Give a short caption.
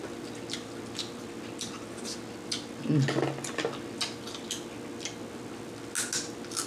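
Snow crab leg shells being cracked and snapped apart by hand, an irregular run of sharp cracks and clicks, mixed with chewing and mouth sounds.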